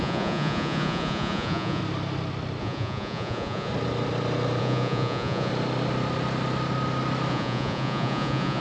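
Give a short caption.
Honda Rebel 500's parallel-twin engine running steadily under way, its note shifting a few times with throttle and gears, over a steady rush of wind noise.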